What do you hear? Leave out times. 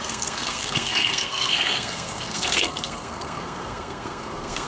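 Beef stock poured from a plastic measuring jug into a cast-iron Dutch oven of cooked onions, a steady stream of liquid filling the pot.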